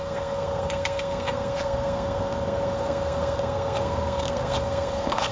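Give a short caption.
Scattered sharp metallic clicks and clinks of a socket wrench and clutch pressure-plate bolts being handled against a flywheel, over a steady faint hum.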